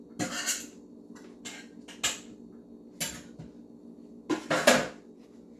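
Dishes and cutlery clattering and scraping in a series of about five short knocks and scrapes, the longest and loudest about four and a half seconds in.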